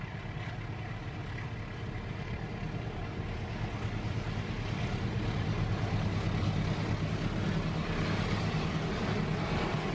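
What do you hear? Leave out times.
Double-traction diesel-electric locomotives approaching.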